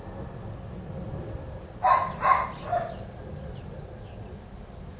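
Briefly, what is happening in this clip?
Dogs barking in short runs of three to five barks, five runs in all, over a steady low rumble.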